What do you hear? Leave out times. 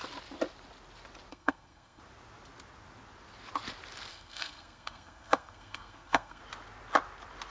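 Mamiya RB67 medium-format camera being handled on its tripod: a series of irregular sharp mechanical clicks and snaps from its controls.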